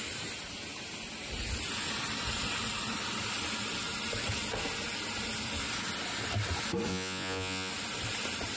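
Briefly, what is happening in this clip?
Tap water running steadily into a stainless steel sink as water spinach is rinsed by hand in a plastic colander, with a few light knocks along the way.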